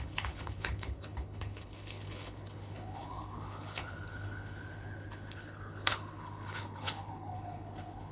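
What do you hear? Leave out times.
Handling noise of cling film and minced meat being pressed into a film-lined jar lid: crinkles and sharp clicks.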